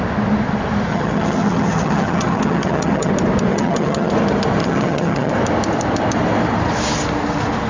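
Steady outdoor rumble of background traffic, with a quick run of light, evenly spaced ticks, about five a second, from about two and a half to six and a half seconds in.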